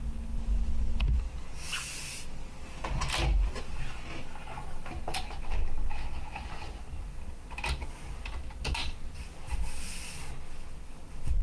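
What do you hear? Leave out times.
Handling noise as a relay-computer circuit board and a paper program sheet are shifted about on a wooden table: low bumping, several sharp knocks and clicks, and two short hissy scrapes.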